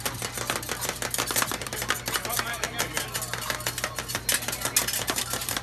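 Two metal spatulas chopping and scraping ice cream on a frozen steel cold plate for rolled ice cream: a quick, irregular run of metal clacks and scrapes, over a steady low hum.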